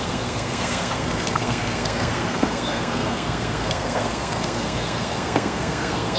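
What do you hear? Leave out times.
Otter tail canoe paddle strokes in calm water: faint dipping, trickling and dripping of the blade, over a steady low rumble.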